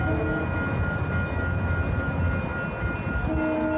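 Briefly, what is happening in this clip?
Diesel-hauled passenger train pulling away, a steady low rumble.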